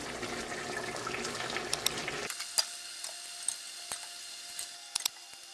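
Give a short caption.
Chicken broth simmering in a pot while a slotted spoon lifts pieces of chicken out, scraping and clinking against the pot's metal sides.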